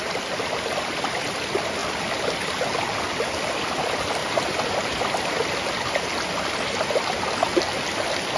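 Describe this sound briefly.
Shallow stream running over flat rocks, a steady rushing of water.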